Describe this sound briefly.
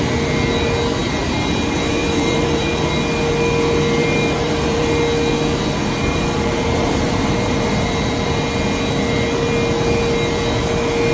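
OPS-Ingersoll 650 five-axis high-speed milling machine running, a steady mechanical whir with several steady whining tones and no change in level.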